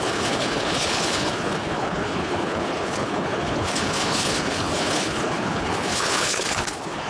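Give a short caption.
Plastic bags crinkling and rustling in short bursts as litter is handled and stuffed into them, over a steady rushing background.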